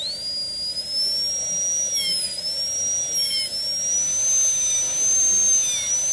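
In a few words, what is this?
dental drill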